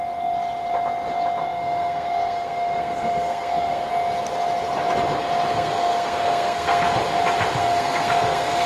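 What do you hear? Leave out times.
Chikuho Electric Railway 2000-series articulated car 2003 approaching and running past.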